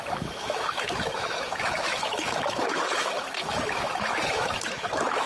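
Kayak paddle strokes, the blades dipping and splashing in the lake water, as a Wilderness Systems Aspire 105 recreational kayak is paddled along. Irregular swishes and splashes.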